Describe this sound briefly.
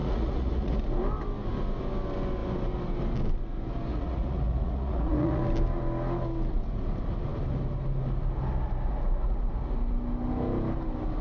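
2015 Corvette C7's 6.2-litre V8 at full effort on a race-track hot lap, heard from inside the cabin. The engine note climbs and drops again and again as the car brakes, downshifts for a slow corner and accelerates hard back up through the gears, over a steady rumble of road and tyre noise.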